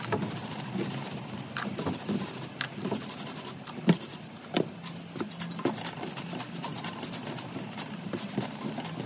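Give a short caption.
A sponge scrubbing a wet, soapy knobbly mountain-bike tyre.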